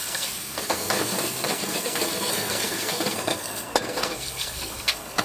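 Greens and bean sprouts sizzling in a hot wok as a metal ladle stirs and scrapes through them, with sharp clanks of the ladle on the wok, the clearest about four seconds in and a few more near the end.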